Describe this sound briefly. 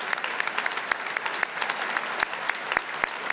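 Audience applauding.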